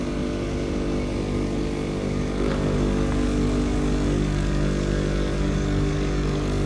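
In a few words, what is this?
AC compressor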